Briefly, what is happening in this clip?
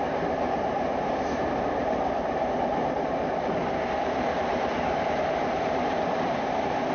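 Tokyo Metro 05 series electric train running between stations, heard from its cab: a steady rumble of wheels and running gear on the rails, with a few faint clicks.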